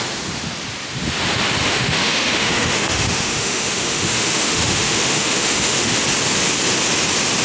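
Waterfall and water spilling over small concrete weirs below it: a steady rushing of falling water, growing louder after about a second and a half.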